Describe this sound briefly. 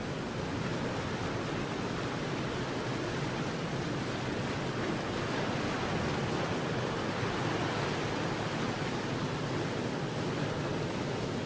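Loud, steady rush of breaking surf and whitewater, with wind buffeting the microphone.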